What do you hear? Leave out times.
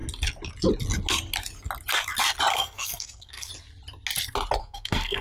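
Close-miked handling of a cardboard product box: irregular scraping, rubbing and tapping of cardboard and paper as the box is worked open and its inner sleeve slid out.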